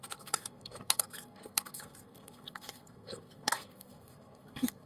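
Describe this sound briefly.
Spoon scraping and clicking against a bowl in quick irregular strokes as the last of a bowl of soup and rice is scooped up and eaten, with some chewing.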